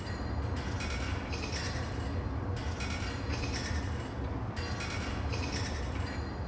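Clinking sounds that come back about every couple of seconds, over a steady low rumble.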